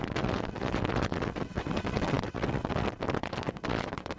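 Wind buffeting the microphone in irregular gusts, over the steady drone of a Cessna 150's Continental O-200 engine in cruise flight.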